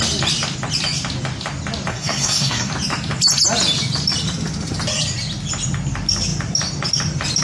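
Many caged lovebirds chattering at once: a dense, continuous stream of rapid high-pitched chirps and trills, with a louder flurry about three seconds in.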